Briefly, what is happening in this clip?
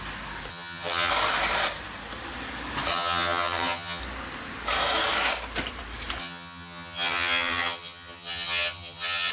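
Blade of a Cold Steel SR1 Lite folding knife (8Cr14MoV steel) slicing strips off thick, rigid corrugated cardboard in a cardboard edge-retention test.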